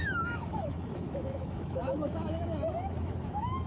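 Water gushing steadily from a tubewell pipe into a concrete tank, with voices calling out and exclaiming in gliding tones over it.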